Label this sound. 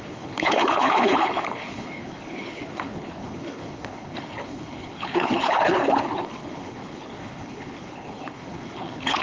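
fish splashing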